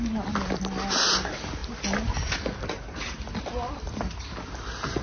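People talking in the background outdoors, with one short, loud, hissy burst of noise just under a second in.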